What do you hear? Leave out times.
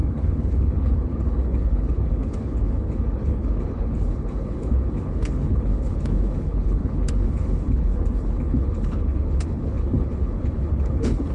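Car cabin noise while driving slowly: a steady low rumble of engine and tyres on the road, with a few faint irregular clicks.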